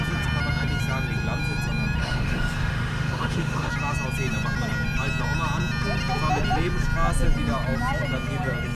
Windy hilltop viewpoint into Scotland, with bagpiper playing. German bikers discuss places they will visit in Border region. Burger van generator in background, some mic noise. Zoom H4N + windshield.
United Kingdom, European Union, 31 May 2013